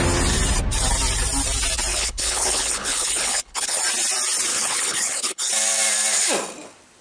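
Air-powered die grinder with a rust-removal wheel running against the steel truck bed, a loud even hissing grind as rust is stripped from the scratches. It cuts out briefly a few times and stops about six and a half seconds in.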